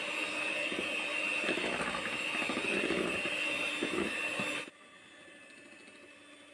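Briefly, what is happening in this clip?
Electric hand mixer running at medium speed, its beaters whipping a thick butter cream in a plastic bowl.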